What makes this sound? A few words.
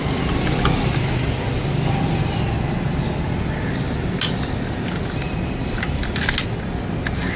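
model car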